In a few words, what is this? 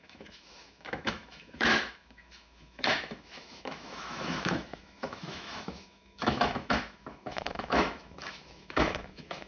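plastic panels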